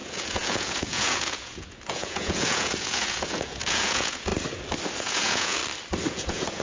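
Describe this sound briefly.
Consumer aerial fireworks going off in a rapid, unbroken barrage of bangs and crackling.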